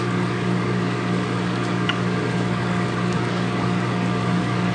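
Steady low hum with a faint hiss over it, and a light click just after the start.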